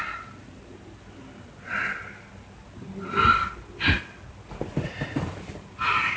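A person's stifled laughter through the nose and mouth: a few short breathy puffs of air close to the microphone, with a soft knock about three and a half seconds in.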